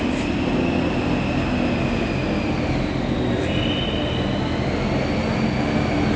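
Steady low rumble of a large indoor hall, with a faint high whine drifting slowly in pitch.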